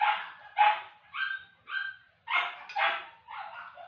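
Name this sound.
dog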